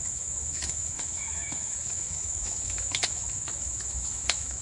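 Coconut palm leaf strips crackling and snapping in short sharp bursts as they are woven into a basket, a pair of them about three seconds in, over a steady high-pitched insect drone. A faint bird call sounds briefly early on.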